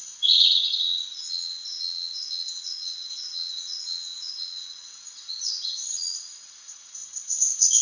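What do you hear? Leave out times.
Garden songbirds singing faintly: chirps, trills and quick strings of repeated high notes in overlapping bursts, with a couple of short lulls.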